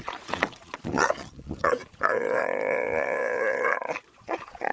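A dog leaning out of a canoe snaps and splashes at the pond water, then gives a long, slightly wavering whine about two seconds in and a shorter one near the end.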